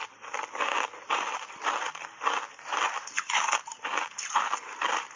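Close-miked crunching of ice chunks coated in matcha powder being chewed, in quick repeated crunches about two a second.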